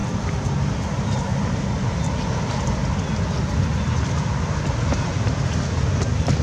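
Steady low rumble of outdoor background noise with a few faint scattered ticks.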